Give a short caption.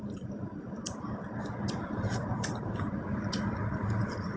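Wet mouth sounds of a person chewing ripe mango slices by hand, with scattered sharp smacking clicks.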